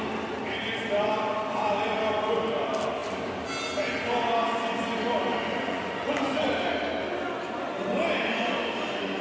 Av. 13 Ote., El Carmen, Puebla, Pue., Mexique - Puebla Arena - Lucha Libre
Puebla - Mexique
Puebla Arena
Une soirée Lucha Libre
ZOOM H6
Puebla, México